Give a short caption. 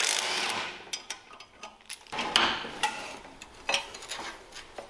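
Wrenches clinking and scraping on steel nuts as a mini bike's stamped-steel upper triple-tree clamp is unbolted, with knocks of metal parts being handled.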